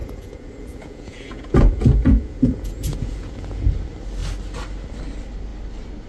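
A kitten jumping down from a dresser: a quick cluster of three or four dull thumps as it lands, about one and a half seconds in, then quieter faint clicks and patter as it moves about.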